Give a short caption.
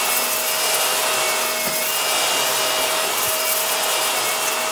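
Bagless upright vacuum cleaner running as it is pushed over rug and carpet: a steady motor whine with a higher wavering whine over the airflow hiss.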